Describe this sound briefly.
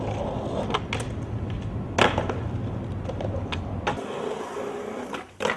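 Skateboard on concrete.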